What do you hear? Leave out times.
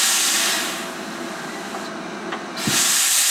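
Compressed air hissing steadily from an air-blast nozzle aimed at the bit of a MillRight CNC router. It is strong, "pretty darn powerful", and is fed from an air compressor through a needle valve.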